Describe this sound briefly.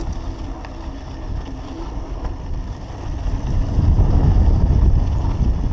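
Wind buffeting an action camera's microphone on a mountain bike riding down dry dirt singletrack, mixed with tyre rumble and the bike rattling over rough ground.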